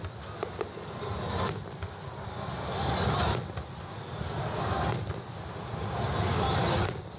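Aerial fireworks shells bursting in a display: six sharp bangs, two in quick succession near the start, then single bangs every couple of seconds.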